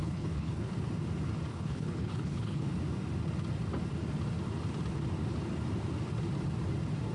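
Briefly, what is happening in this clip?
Boeing 777-200's jet engines and airflow heard from inside the passenger cabin as a steady, loud low rumble during the climb just after takeoff.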